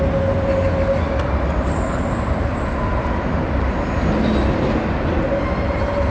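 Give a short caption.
Steady road traffic noise from vehicles on the surrounding roads and elevated highway, an even, continuous drone heavy in the low end with no distinct events.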